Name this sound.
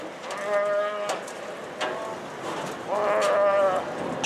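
calf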